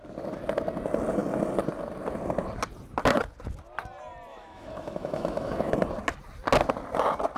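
Skateboard wheels rolling over paving slabs, broken by a sharp clack of the board about three seconds in as a trick is tried. The board rolls again and clacks down once more about six and a half seconds in.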